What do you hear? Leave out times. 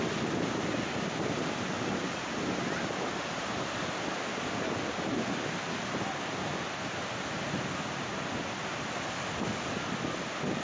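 Sea surf washing onto a sandy beach, a steady rush, with irregular gusts of wind buffeting the microphone.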